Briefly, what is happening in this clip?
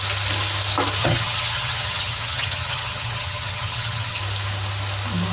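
Freshly chopped onions sizzling in hot oil in a non-stick pan, stirred with a wooden spatula.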